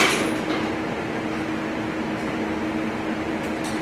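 Steady low background hum with one fixed tone, and a short rush of noise right at the start; the motorcycle engine is not yet running.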